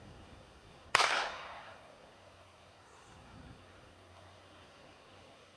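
A single blank gunshot about a second in, a sharp crack with a trailing echo: the shot that marks a dummy throw for the retriever in a field trial working test.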